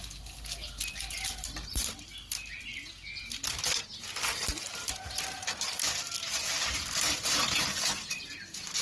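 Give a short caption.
Dry brushwood twigs snapping and crackling, with the rustle of dry leaves, as they are broken and handled by hand.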